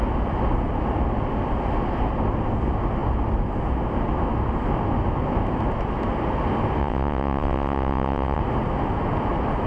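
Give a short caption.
Steady road noise inside a 2008 Ford Crown Victoria Police Interceptor cruising on a wet highway: tyres on wet pavement and the engine's low drone, heard from the cabin.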